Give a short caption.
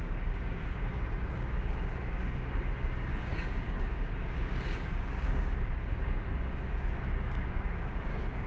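Steady engine and road noise inside the cabin of a moving car: a constant low rumble with a few short knocks along the way.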